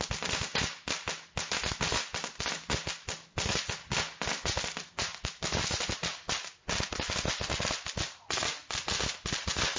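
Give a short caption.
World Class Cracker Barrel crackling fountain firework burning: a dense, rapid run of sharp crackling pops with a few brief lulls.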